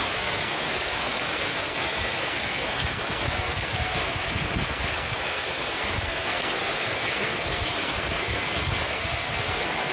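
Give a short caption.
Heavy rain falling steadily on a street and trees, with water running and splashing over the wet pavement, and occasional soft low thumps.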